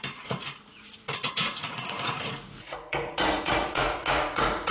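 Hammer blows on the metal sleeve of a rubber frame bushing, driving it out of a mini bike's frame. A few scattered knocks, then steady strikes about three a second from about three seconds in.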